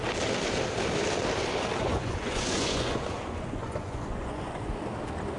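Skis sliding over packed snow, a swishing hiss that swells for about three seconds with a sharp scraping skid about two and a half seconds in, then dies down under a low wind rumble.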